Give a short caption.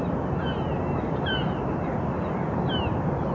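Small birds chirping over a faint, steady hum of distant city noise.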